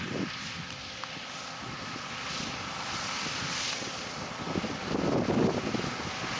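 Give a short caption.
New Holland T7.245 tractor's six-cylinder engine working under load as it drives a Shelbourne Reynolds PowerSpread Pro spreader, whose rotor flings slurry out to the side in a steady, noisy spray.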